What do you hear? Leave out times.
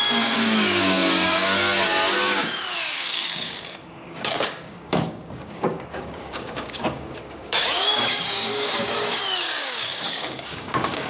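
Angle grinder with a cut-off wheel (zip disc) cutting the sheet steel of a car's wheel well in short runs. The disc whines up and winds down between cuts, with sharp knocks of metal in between.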